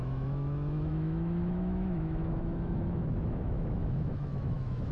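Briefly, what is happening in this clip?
Yamaha MT-09 SP's inline-three engine under hard riding, its pitch climbing under acceleration and dropping at gear changes and on closing the throttle, several times over. A heavy rush of wind and road noise runs under it.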